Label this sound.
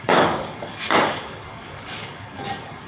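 steel bowls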